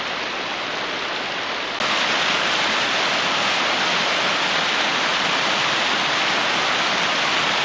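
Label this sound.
river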